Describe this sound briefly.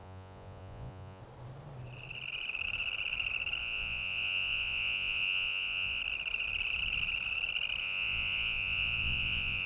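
A chorus of frogs trilling continuously in a marsh.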